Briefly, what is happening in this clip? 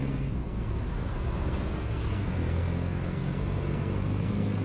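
Motor scooter engine running steadily, its pitch rising and falling with the throttle in stop-and-go riding. The engines of jeepneys and other traffic around it are mixed in.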